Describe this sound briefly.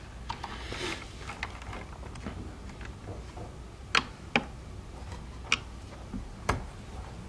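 Scattered light clicks and taps of hands working on wire connectors and parts at the logic board inside an opened hoverboard.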